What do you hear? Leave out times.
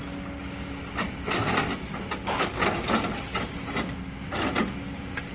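Kobelco SK200-8 hydraulic excavator working its boom and bucket: the diesel engine runs steadily with a constant hiss, broken by frequent irregular sharp clanks and knocks.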